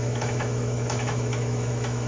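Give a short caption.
Corn tortillas warming on an oiled comal on an electric stove: a few faint ticks.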